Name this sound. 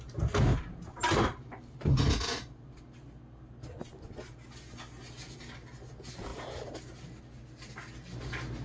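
knock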